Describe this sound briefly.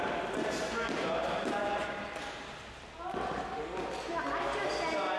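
Voices talking, echoing in a large indoor hall, with several dull thuds of a hard cricket ball bouncing on the matting and striking the bat.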